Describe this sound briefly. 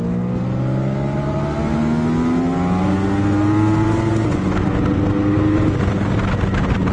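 Yamaha YZF-R1 inline-four engine at racing pace, running continuously. Its pitch falls as it slows for a corner and rises again as it accelerates.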